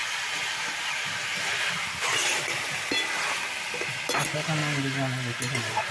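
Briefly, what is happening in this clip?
Chicken pieces frying in masala in a metal wok, with a steady sizzle and a metal spatula scraping and knocking against the pan as it is stirred.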